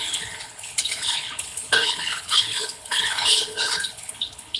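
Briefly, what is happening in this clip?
Ginger strips being stirred in hot oil in a wok with a spatula: the spatula scrapes and knocks against the wok over a sizzle.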